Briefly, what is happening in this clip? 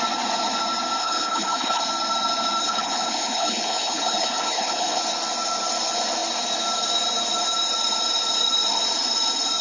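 HO scale model freight train of covered hopper cars rolling past on the track, a steady whirring of small metal wheels on the rails with a thin whine held over it.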